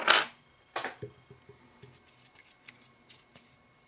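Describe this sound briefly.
Handling noises of fly-tying at the vise: scattered small clicks and rustles as thread, floss and tools are worked.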